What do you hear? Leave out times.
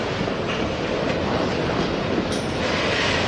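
Freight train of autorack cars rolling past close by: a steady, loud rumble of wheels on rail with a rhythmic clickety-clack over the rail joints.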